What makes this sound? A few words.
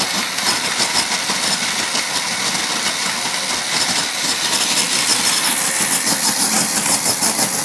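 snow cone machine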